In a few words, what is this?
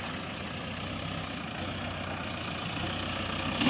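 diesel engine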